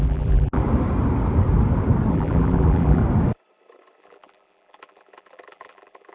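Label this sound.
keyboard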